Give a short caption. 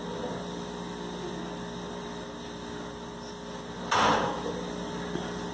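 Steady electric hum.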